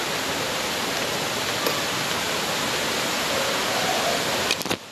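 Ravana Falls waterfall's steady rush of falling water, dropping off abruptly near the end after a couple of clicks.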